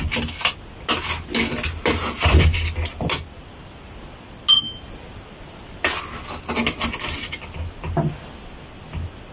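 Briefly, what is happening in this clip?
A metal spoon scraping and scooping powder in a plastic tub.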